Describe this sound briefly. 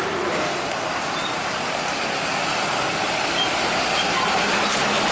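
Diesel engine of an Isuzu Giga box truck running at low speed as it crawls over a railway level crossing, among motorcycle and traffic noise.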